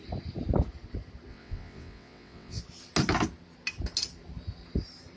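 Handling noises: irregular knocks, rumbles and rustling as someone moves about on cardboard and handles the phone, with a sharp click about three seconds in and a few more shortly after.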